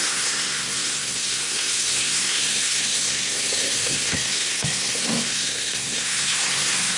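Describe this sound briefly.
Waffle batter sizzling on the hot plates of an electric heart-shaped waffle iron.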